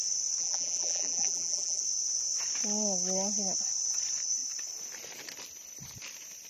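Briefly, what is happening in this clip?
Forest insects droning steadily in one high-pitched tone.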